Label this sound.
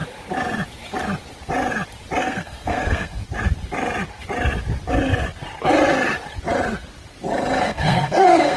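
dog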